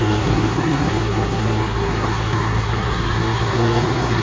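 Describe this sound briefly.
Kubota M6040SU tractor's diesel engine running steadily under load as it drags a disc plough through wet paddy mud.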